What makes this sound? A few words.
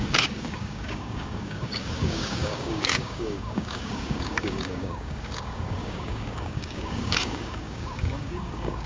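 vehicle engine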